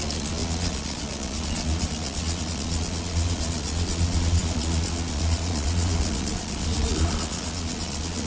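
Sanding stick rubbed in quick, light, repeated strokes over a small plastic model-kit part, cleaning off a leftover sprue gate. A low steady hum runs underneath.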